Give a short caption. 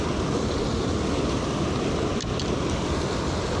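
Steady rush of a creek's flowing water, an even noise throughout.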